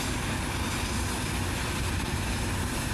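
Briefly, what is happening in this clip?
Cutting torch burning through a steel bridge beam: a steady hissing roar.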